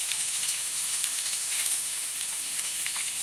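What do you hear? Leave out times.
Small climbing perch frying in hot oil in a pan: a continuous sizzle with many fine crackles of spitting oil, and a metal ladle stirring the fish now and then.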